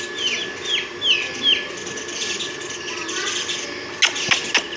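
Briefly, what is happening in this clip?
Kulangi chicken chicks peeping.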